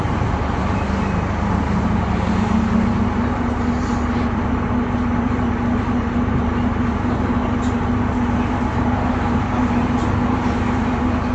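Bristol VR double-decker bus heard from inside the lower deck while under way: steady engine and road rumble, with a whine that dips and then steps up in pitch about one to two seconds in, then holds steady.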